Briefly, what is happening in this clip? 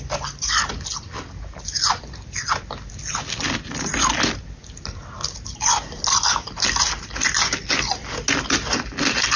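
Close-up chewing and crunching of soft, powdery shaved ice, a dense run of fine irregular crackles, with a metal spoon scooping it from an enamel bowl.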